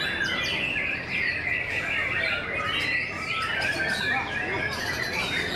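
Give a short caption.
White-rumped shamas (murai batu) singing, several at once: a dense, unbroken tangle of rapid, varied whistled phrases and trills.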